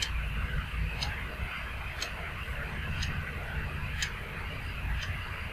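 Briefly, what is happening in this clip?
Spoon stirring puffed rice in a steel pot: a dry, steady rustle of the crisp grains being turned over.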